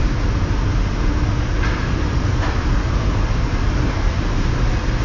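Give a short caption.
Steady low rumble and hum of a moving escalator with MRT station ambience around it.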